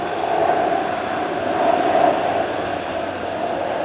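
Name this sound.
fire engine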